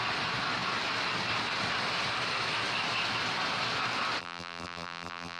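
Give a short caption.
Model railway trains running round the layout: a steady, dense rattle of small wheels on the track with no let-up.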